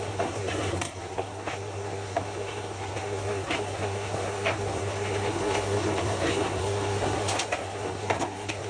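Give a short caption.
Hotpoint Futura HF8B593 washing machine tumbling wet laundry while it heats the water for a 90 °C cotton wash. The drum motor hums steadily under frequent short knocks and splashes of the load dropping and sloshing in the drum.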